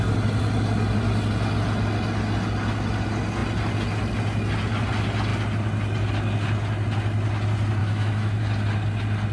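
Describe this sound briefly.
John Deere 9760 STS combine harvesting corn: its diesel engine and threshing machinery running steadily with a deep, constant hum under a wash of mechanical noise.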